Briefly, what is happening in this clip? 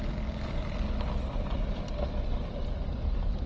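Car engine running, heard from inside the cabin.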